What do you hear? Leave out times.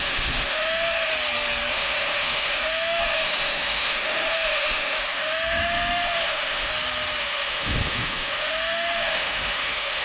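Angle grinder with a red abrasive disc grinding rust off a steel rod.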